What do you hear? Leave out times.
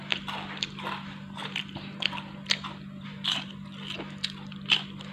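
Crunchy deep-fried potato-and-cheese sticks being bitten and chewed: a run of sharp, irregular crackling crunches.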